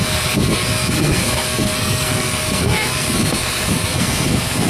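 Wind buffeting the microphone: a low, uneven rumble that swells and drops in gusts, with a few light knocks.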